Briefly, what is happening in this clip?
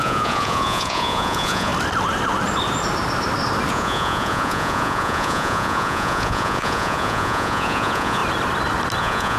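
Emergency vehicle siren.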